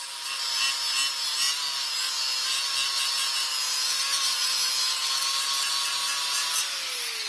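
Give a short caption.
Electric angle grinder grinding down a fresh weld on a steel bricklayer's trowel blade, running at a steady high whine.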